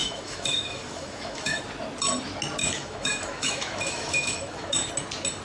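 Metal fork clinking and scraping against a ceramic plate while twirling spaghetti: faint, irregular light clicks, some with a short ring.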